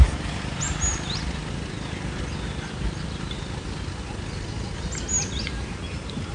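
Forest ambience: a steady low rumble with a bird calling twice, each time a high whistled note that drops at the end, about a second in and again about five seconds in. A brief thump just as the sound begins.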